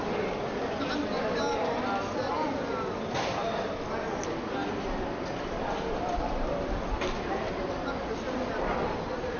Rue Jules Joffrin, Saint-Denis, France - Side of Covered Market, Saint Denis
This recording is one of a series of recording mapping the changing soundscape of Saint-Denis (Recorded with the internal microphones of a Tascam DR-40).
27 May, 11:00